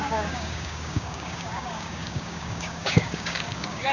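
Outdoor field ambience with faint distant voices, a small thud about a second in, and a sharp thud about three seconds in from a soccer ball being kicked long into the air.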